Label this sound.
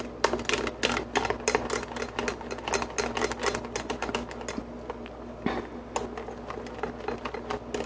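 stirring pot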